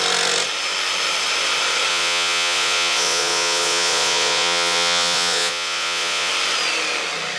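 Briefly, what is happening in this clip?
A few light knocks of wood on the bench.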